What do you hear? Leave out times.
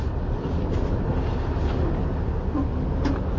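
Nylon cargo strap being dragged over a flatbed trailer's aluminium rub rail and worked into the under-deck strap winches.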